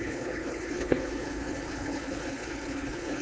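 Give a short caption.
An engine running steadily.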